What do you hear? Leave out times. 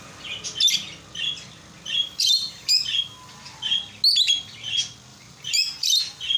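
A pair of lutino peach-faced lovebirds chirping in short, shrill bursts.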